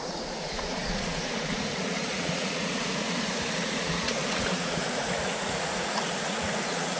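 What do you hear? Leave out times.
A small creek's water running steadily.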